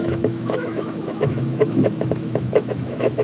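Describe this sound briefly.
Fountain pen nib writing on paper: faint scratching strokes with many small ticks as the nib lifts and sets down.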